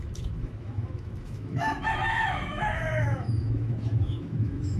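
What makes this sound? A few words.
rooster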